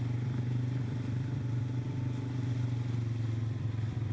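ATV engines running steadily while under way on a dirt trail, a constant low engine drone with no revving.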